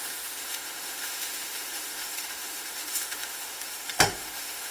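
Sauce sizzling steadily in a saucepan while being stirred with a spatula, with one sharp knock about four seconds in.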